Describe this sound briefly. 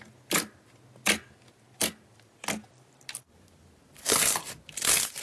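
Slime being played with by hand: a steady run of sharp pops as fingers press into a sheet of clear slime.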